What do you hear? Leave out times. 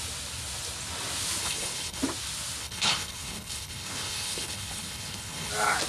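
Salted water boiling in a large cane syrup kettle, stirred with a long pole.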